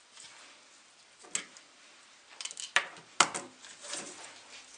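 Light knocks and rustling as cut flower stems and foliage are handled on a wooden tabletop: a few sharp knocks, the loudest about three and a half seconds in.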